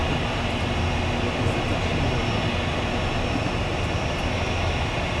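Embraer Phenom 100's Pratt & Whitney PW617F turbofan engines idling steadily, heard from inside the cockpit.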